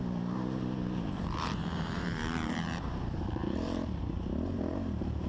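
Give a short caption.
Motocross bike engine revving hard under race load, its pitch climbing and dropping over and over as the rider accelerates and shuts off through corners and jumps, heard from a camera on the rider's helmet.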